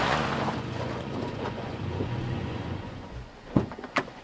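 Toyota Tacoma pickup rolling to a stop on gravel with its engine running low, the rumble dying away; two sharp clicks come near the end.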